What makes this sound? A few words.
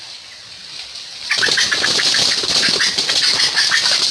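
bird wings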